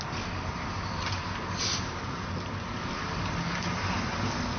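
Steady low background hum of the room, with a few faint clicks and a short hiss about two seconds in.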